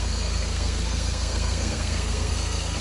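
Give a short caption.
180-horsepower MerCruiser sterndrive engine running steadily at idle, out of the water on a hose hookup.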